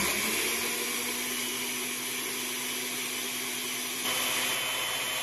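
Oster countertop blender switched on: its motor spins up quickly and then runs steadily at a high, even speed, blending a milk mixture in a glass jar.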